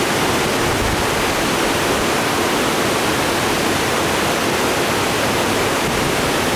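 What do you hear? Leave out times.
Loud, steady rush of water pouring over a low creek dam and running through turbulent rapids below it, the creek high and fast after rain.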